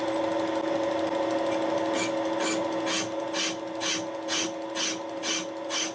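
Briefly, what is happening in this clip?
Milling machine running with a Wohlhaupter UPA 5 boring and facing head, its single high-speed steel tool taking a light facing cut.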